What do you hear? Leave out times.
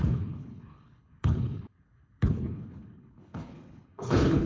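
A basketball bouncing on a hard indoor court: about eight loud thuds at irregular intervals, each trailing off in a long echo around the large hall.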